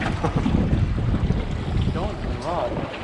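Wind buffeting the microphone, a steady low rumble, on an open boat at sea, with a few short snatches of voices in the second half.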